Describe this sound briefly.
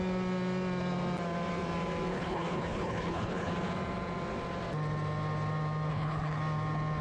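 Snowmobile engine running under way, heard from on the moving sled.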